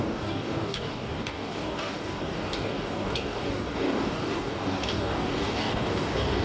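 Steady restaurant background noise, a dense even hiss and rumble, with a few faint light clicks scattered through it.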